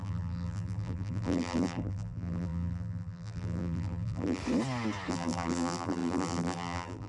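Kawasaki KX85 two-stroke dirt bike engine running low on a tight trail, with a clatter of knocks about one and a half seconds in, then revved up and down in quick blips for a couple of seconds.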